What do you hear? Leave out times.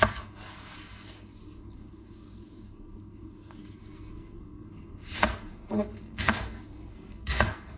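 Chef's knife cutting on a bamboo cutting board.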